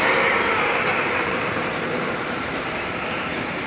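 Classic cars driving slowly past with their engines running: a steady, mixed engine noise that eases a little toward the end.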